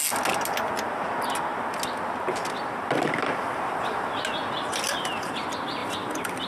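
Scattered light clicks and knocks of a ratchet and spark plug socket being worked at an engine's spark plug well, with a short clatter about three seconds in; faint bird chirps in the background.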